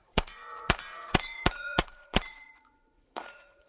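KelTec CP33 .22 LR pistol firing a fast string of six shots in about two seconds, each shot followed by the ring of a steel plate being hit. A shot timer's beep is just ending as the string begins, and one more ringing clang comes about a second after the last shot.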